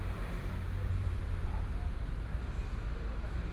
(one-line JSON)
{"title": "XinXing Park, Taipei City - Night in the park", "date": "2014-02-28 18:47:00", "description": "Night in the park, Children, Traffic Sound, sit behind the small temple\nPlease turn up the volume a little\nBinaural recordings, Sony PCM D100 + Soundman OKM II", "latitude": "25.06", "longitude": "121.52", "timezone": "Asia/Taipei"}